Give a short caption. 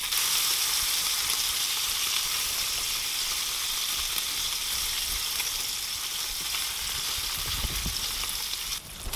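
Bacon sizzling and spitting in a hot skillet, a steady hiss of frying fat, with tongs turning the strips.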